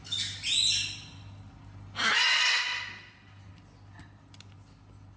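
Parrot squawking twice: a shorter call about half a second in, then a louder, harsher squawk about two seconds in.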